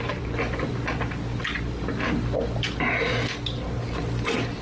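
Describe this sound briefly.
Close-miked eating sounds: chewing and wet mouth smacks, with irregular clicks and rustles as food and its containers are handled, over a steady low hum.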